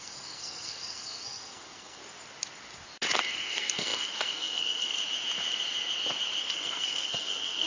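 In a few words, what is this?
insect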